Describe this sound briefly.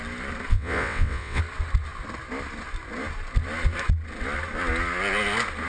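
Two-stroke KTM 200 XC dirt bike engine heard onboard, revving up and down as the bike is ridden hard over rough trail, with many short knocks and clatters from the bike over bumps.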